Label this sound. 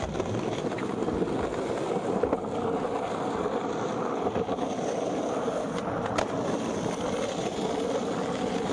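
skateboard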